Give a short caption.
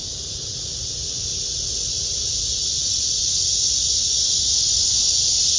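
Male blackish cicada (Cryptotympana atrata) giving its continuous shrill buzz.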